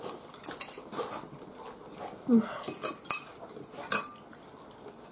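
Metal forks clinking and scraping against glass bowls and a metal baking tray as food is scooped up and eaten, with a few sharp clinks in the middle.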